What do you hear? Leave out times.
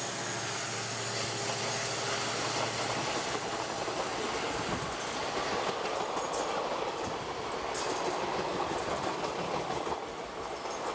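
Passenger coaches rolling past on jointed track: a steady rumble of steel wheels with clickety-clack over the rail joints and scattered sharp clicks.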